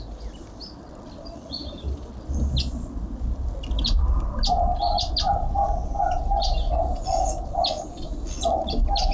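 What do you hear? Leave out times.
Small garden birds chirping and twittering around a feeder.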